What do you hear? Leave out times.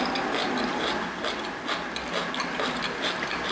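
Close-miked chewing of a mouthful of roasted cauliflower.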